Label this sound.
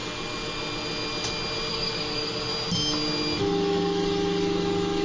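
3D printer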